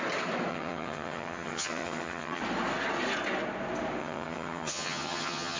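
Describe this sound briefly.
Truck assembly-plant noise: a steady machinery background with scattered sharp metallic clanks and knocks as parts are handled on the line.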